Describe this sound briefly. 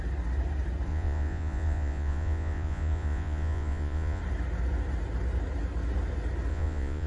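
Freight train rolling past: a loud, steady low rumble of locomotives and railcars.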